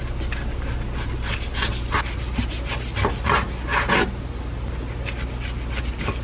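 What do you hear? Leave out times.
Hands rolling soft dried persimmons make faint rubbing sounds over a steady low hum.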